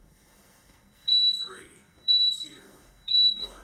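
Interval timer beeping the last seconds of a work interval: three short, high beeps about a second apart.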